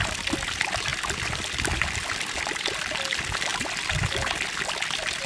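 Small garden-pond fountain jet splashing back into the pond: a steady trickle and patter of water drops landing on the surface.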